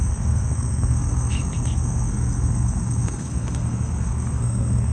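Crickets chirping in a steady high-pitched chorus over a steady low rumble.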